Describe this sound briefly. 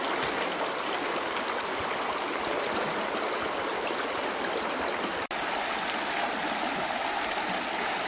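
Shallow river water running steadily over stones, a continuous babble of flowing water, its tone shifting slightly a few times.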